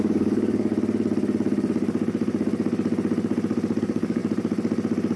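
Honda Megapro single-cylinder four-stroke engine, rebuilt and bored up to 215cc, idling with a steady, even pulse just after its first start. Its carburettor and idle are not yet set.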